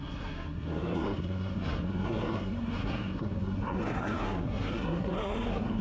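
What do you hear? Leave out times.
Honda Africa Twin's parallel-twin engine running at low revs as the motorcycle climbs a rough dirt track.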